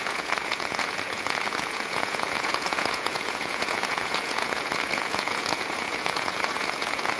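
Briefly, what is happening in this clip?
Steady rain: an even hiss of many drop hits close by, with no let-up.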